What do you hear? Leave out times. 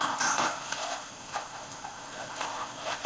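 A USPS Priority Mail small flat rate cardboard box being folded and put together by hand: scattered crisp snaps, creases and rustles of the cardboard flaps.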